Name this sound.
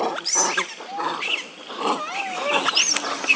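monkey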